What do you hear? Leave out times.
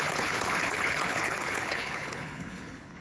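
Small audience applauding.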